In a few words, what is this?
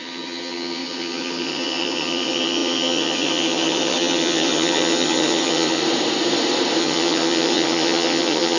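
ducted fan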